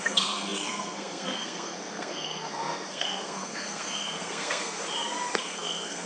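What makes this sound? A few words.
insect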